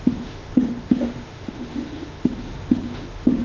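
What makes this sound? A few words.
stylus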